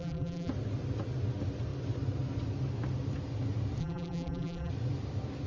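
Steady low machine hum, with a few faint clicks as a butcher knife slices through a beef top round on a plastic cutting board.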